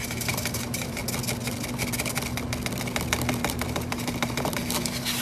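Stiff kraft-paper firecracker casing crinkling and tapping as it is squeezed and shaken to pour out its flash powder: a fast, uneven run of light clicks and rustles over a steady low hum.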